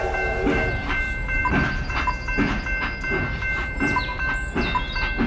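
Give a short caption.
Battery-operated toy steam locomotive running along plastic track.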